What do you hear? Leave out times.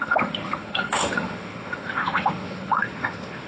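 Water dripping and plinking against a small boat's hull in short, irregular drops, over a faint low steady hum.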